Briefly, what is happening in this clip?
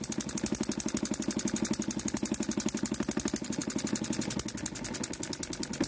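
16cc single-cylinder model diesel stationary engine, with mechanical fuel injection and compression ignition, running on its first run as it warms up: a rapid, even train of firing strokes.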